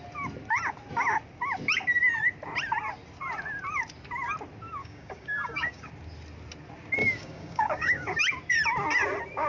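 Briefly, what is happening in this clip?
A litter of young puppies whimpering and squealing without pause: many short, high whines that rise and fall and overlap one another, typical of hungry puppies begging for food.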